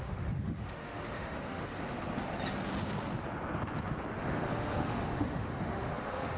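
Motor vehicle engines running and traffic passing, a steady noisy rumble that fades in at the start.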